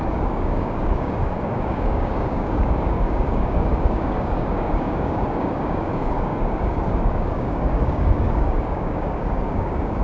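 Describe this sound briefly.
Steady rushing of ocean water and surf, with wind buffeting the microphone in a restless low rumble.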